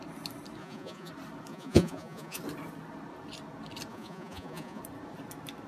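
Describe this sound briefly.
Small metal parts of a universal sight pusher tool being handled and screwed together.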